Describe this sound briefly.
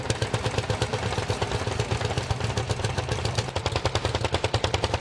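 Old tractor engine running steadily under load with a fast, even beat while pulling a plough.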